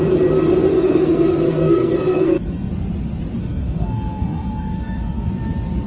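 Steady hum of a parked airliner at the boarding door, with a strong low drone. About two seconds in it cuts to the quieter low rumble of the aircraft heard from inside the cabin, where a thin steady whine starts about three and a half seconds in.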